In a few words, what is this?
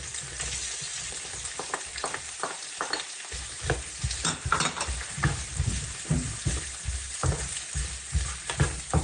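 frying pan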